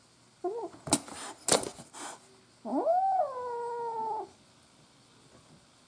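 Kitten about 50 days old shut in a plastic carrier: a short call about half a second in, then two sharp spitting bursts, then one long defensive yowl that rises in pitch and holds steady for about a second and a half. This is the sound of an angry, frightened kitten.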